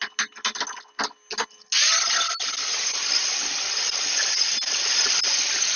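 Angle grinder's abrasive disc grinding the edge of a steel sprocket, starting suddenly about one and a half seconds in and running steadily from there. Before it, near silence broken by a few short clicks.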